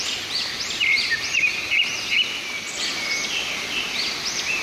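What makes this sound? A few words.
birds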